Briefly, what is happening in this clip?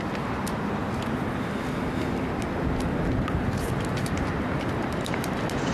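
Steady low outdoor rumble.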